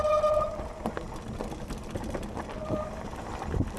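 Chromag Stylus mountain bike rolling fast down a dirt singletrack. A steady high-pitched whine from the bike runs through the first second and returns briefly about three seconds in, over tyre noise and scattered knocks from trail bumps, the sharpest a thump just before the end.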